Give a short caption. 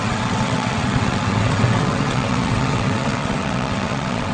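Heavy diesel engines running with a steady low drone.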